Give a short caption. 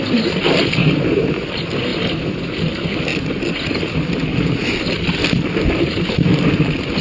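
Dog sled gliding along a packed snow trail: a steady scraping hiss of the runners over the snow.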